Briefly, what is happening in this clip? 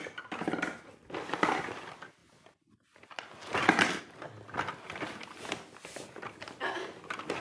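Large plastic toy building blocks clattering against each other and a stiff plastic bag crinkling as a toddler rummages in it and tips it over. A few short clicks come first.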